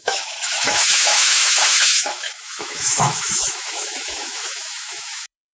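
Yogurt-based gravy hitting hot oil with curry leaves, green chillies and garlic: a loud sizzle for about a second, settling to a steady quieter sizzle while a spatula stirs it. The sound cuts off suddenly near the end.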